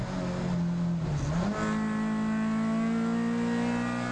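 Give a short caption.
Peugeot 306 S16 Group A rally car's four-cylinder 16-valve engine heard from inside the cabin, held at high revs under hard acceleration.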